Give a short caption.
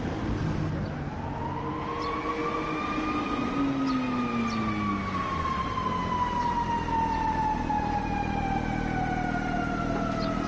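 An emergency vehicle's siren wailing through two slow cycles over city traffic noise. Each cycle climbs in pitch.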